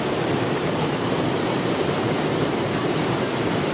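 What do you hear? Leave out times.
River water pouring through the gates of an old concrete weir into the pool below: a steady rush of falling water.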